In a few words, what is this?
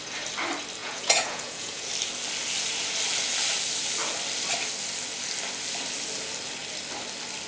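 frying pan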